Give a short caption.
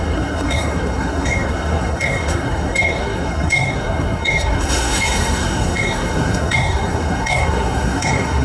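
A consist of diesel freight locomotives passes close by with their engines running and a steady rumble.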